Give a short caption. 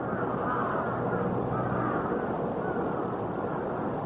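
Birds calling repeatedly.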